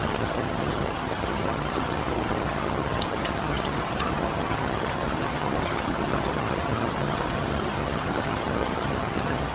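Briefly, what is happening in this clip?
Steady rain, an even hiss with many small, sharp drop ticks scattered through it.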